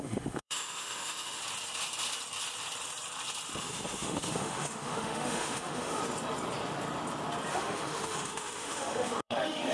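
Metal shopping cart rolling across a smooth concrete store floor, its wire basket and wheels rattling steadily. The sound starts abruptly about half a second in and cuts off near the end.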